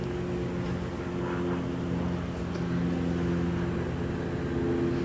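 Steady low machine hum with several steady tones that shift slightly in pitch.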